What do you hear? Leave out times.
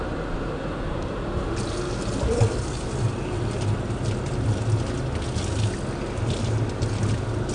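A few sharp clicks and knocks of kitchenware on the counter.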